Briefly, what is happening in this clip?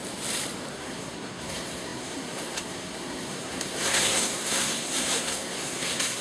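Rustling and scraping of a person moving at the foot of a tree in dry leaves, over a steady background hiss.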